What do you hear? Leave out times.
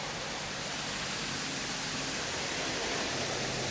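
Steady outdoor background hiss with faint, indistinct voices in the distance.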